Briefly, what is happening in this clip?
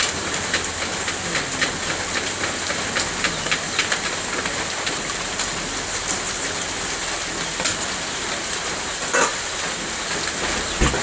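Cooking over wood-fired clay stoves: a steady sizzling hiss from the wok over the fire, with scattered crackles and a few louder pops from the burning wood.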